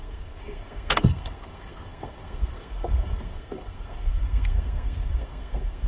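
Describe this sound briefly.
Gusty low rumble of wind and water around a small boat drifting on a lake.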